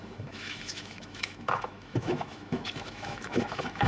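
Hands handling unboxing packaging and small plastic accessories: scattered clicks and taps with a light paper rustle, the loudest knocks near the end.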